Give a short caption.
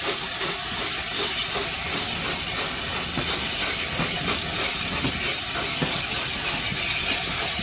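LNER A4 steam locomotive 4464 Bittern passing and pulling away with its train, giving a loud, steady hiss of steam.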